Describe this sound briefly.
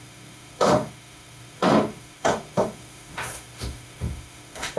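Hard bone-shaped dog chew treats set down one at a time on a printer's glass scanner bed, making a series of knocks.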